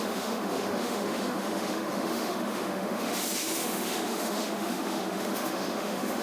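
Whiteboard duster rubbing and wiping across a whiteboard in strokes, the strongest stroke about halfway through, over a steady background hum.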